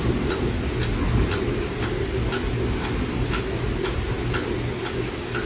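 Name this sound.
parking meter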